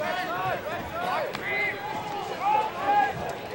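Several distant voices of lacrosse players and spectators calling and shouting across the field, faint and overlapping.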